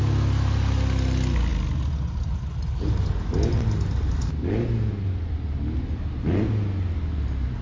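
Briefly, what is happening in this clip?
Classic Volkswagen Beetles' air-cooled flat-four engines running as the cars drive past one after another.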